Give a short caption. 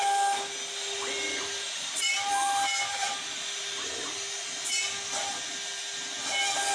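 CNC router spindle running at 24,000 rpm with a steady whine while a 6 mm conical V-bit engraves lettering into acrylic at a 3000 mm/min feed.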